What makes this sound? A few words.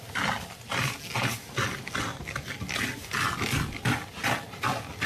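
pouring powder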